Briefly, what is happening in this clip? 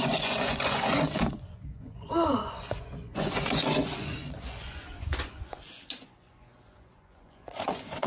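Irregular scraping, rustling and clunking of hands and objects as soil-like substrate and decorations are cleared out of a glass tank.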